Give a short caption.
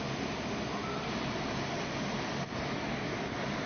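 A shallow river rushing over a stony bed and small cascades, making a steady rush of water.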